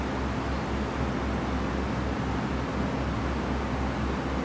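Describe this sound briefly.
A steady, even rushing noise like a running fan.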